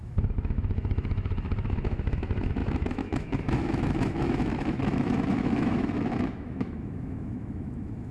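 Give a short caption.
Fireworks display: a big gold crackling shell goes off.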